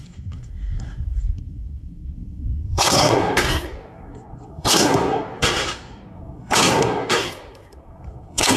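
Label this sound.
pistol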